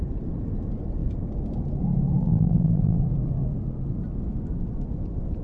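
A steady low rumble, with a low humming tone that swells in about two seconds in and fades a couple of seconds later. Faint scattered ticks sound above it.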